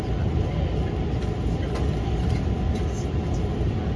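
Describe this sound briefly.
Interior running noise of a JR West 283 series electric limited express with Hitachi IGBT inverter drive, pulling out of a station at low speed: a steady low rumble of wheels and traction motors.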